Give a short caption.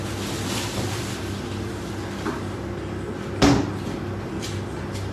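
Kitchen handling sounds.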